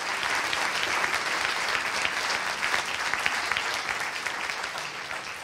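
Audience applauding, the clapping thinning out and fading near the end.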